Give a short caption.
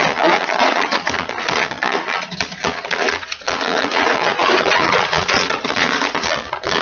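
A large yellow 646 twisting balloon being twisted and squeezed by hand, making pinch twists: a steady crackly rubbing and squeaking of the latex close to the microphone.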